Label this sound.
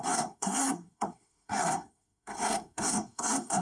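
metal file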